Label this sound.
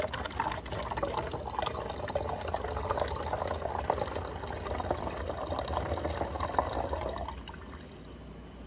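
pouring water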